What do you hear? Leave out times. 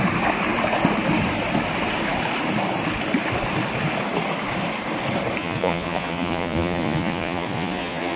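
Water from a spring flowing very fast, a steady rushing of running water.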